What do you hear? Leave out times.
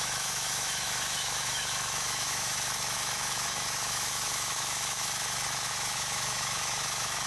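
Rotakt walk-behind rotary tiller's engine running steadily under load as it tills soil, at an even, unchanging pitch.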